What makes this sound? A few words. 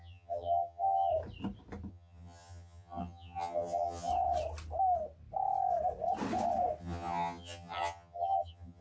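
dove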